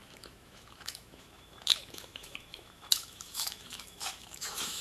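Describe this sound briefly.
Close-miked chewing of paratha with tawa chicken: wet mouth clicks and small crunches at an irregular pace, with a few sharper clicks.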